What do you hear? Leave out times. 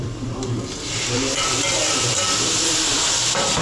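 Chopped fresh tomatoes sizzling in a frying pan over a gas flame while being stirred with a spoon.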